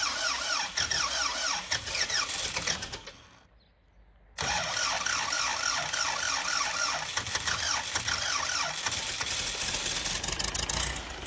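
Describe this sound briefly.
Old UTB Universal tractor's diesel engine cranked on the starter motor in a cold start.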